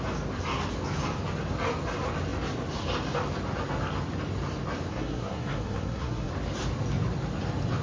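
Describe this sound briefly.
Dogs panting steadily during play, with scattered light clicks throughout.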